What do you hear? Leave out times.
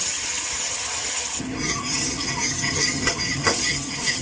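Garlic and shallots sizzling in oil in a wok, stirred with a metal spatula that scrapes and clicks against the pan.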